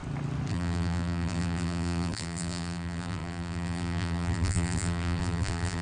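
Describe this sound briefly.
Hand pruners snipping the stems of a young muscadine grape vine: a few sharp clicks.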